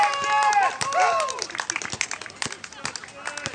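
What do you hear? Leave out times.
Voices of cricket players calling out on the field in two spells.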